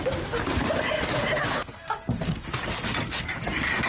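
Phone-recorded voices of people scrambling off the floor, with scattered knocks and thumps as they climb onto store shelves and a railing. The sound breaks off briefly about halfway through.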